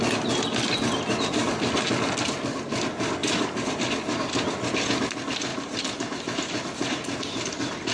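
Hand-pushed rail trolley rolling along the track, its steel wheels rattling on the rails with many sharp clicks and knocks.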